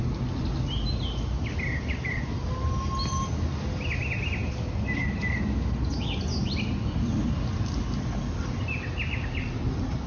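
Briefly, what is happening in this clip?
Outdoor ambience of small birds chirping and calling on and off over a steady low rumble.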